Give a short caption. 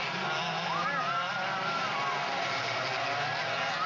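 Several racing go-kart engines running hard on track, their whine rising and falling in pitch again and again as the karts accelerate, lift off for corners and pass by.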